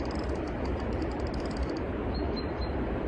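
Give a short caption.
Steady rush of a flowing river, with a rapid fine ticking from a spinning reel being wound in while a fish is played on the rod.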